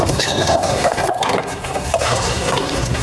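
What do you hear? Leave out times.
Ribbed rubber serpentine belt being worked by hand around and off the tensioner pulley: the belt rubs and scrapes against the pulley and nearby engine parts, with scattered clicks and knocks of handling.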